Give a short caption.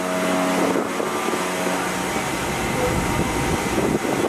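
Wind buffeting the microphone over a busy outdoor harbour background.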